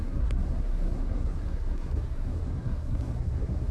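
Motorhome engine and tyres making a steady low rumble inside the cab as it drives slowly across a wet car park, with a single sharp click about half a second in.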